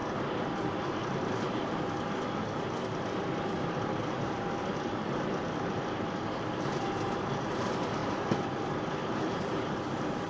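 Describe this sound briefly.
A concrete mixer truck's diesel engine running steadily as the truck moves slowly, heard from the cab.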